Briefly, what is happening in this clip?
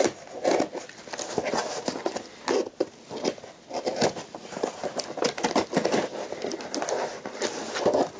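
A cardboard parcel being opened by hand: a utility knife slicing through packing tape, tape and paper tearing, and cardboard and packaging crinkling and scraping as the box is handled, in a run of irregular clicks and rustles.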